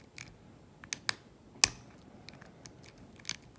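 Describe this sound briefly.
Lock pick and tension wrench working the pins of a challenge lock.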